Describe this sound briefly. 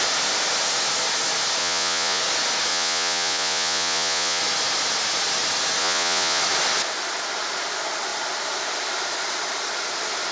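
Steam locomotive 46233 Duchess of Sutherland, an LMS Princess Coronation Class Pacific, standing and blowing off steam: a loud, steady hiss that starts abruptly and steps up and down in strength several times.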